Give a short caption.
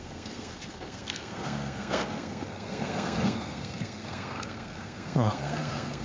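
Volkswagen Touareg's 3.0 TDI V6 diesel engine running at low revs with a steady low drone as the SUV crawls slowly over deep ruts in mud. Brief voices from people standing nearby come through a few times.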